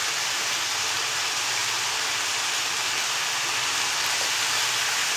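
Marinated chicken pieces sizzling steadily in a little hot oil in a frying pan, the second side now frying after being turned over.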